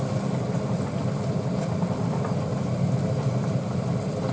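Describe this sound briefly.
Steady mechanical hum of a kitchen fan while a saucepan heats on an induction hob, with three sharp taps of utensils against the aluminium saucepan.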